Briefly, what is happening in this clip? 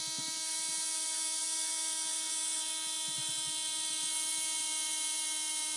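Vogma portable tire inflator's small electric compressor running steadily as it pumps up a basketball, a steady buzzing hum. For most of the stretch it is sped up, so it sounds higher and thinner.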